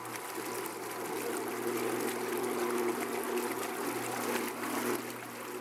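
Power Fist 4.5-inch mini angle grinder running fully submerged in a bucket of water, its spinning head churning and splashing the water like a pump. A steady motor hum runs under the splashing.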